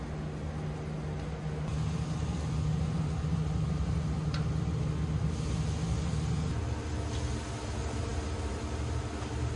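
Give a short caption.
Steady low mechanical hum of a running fan motor by the charcoal grill, with a few faint clicks.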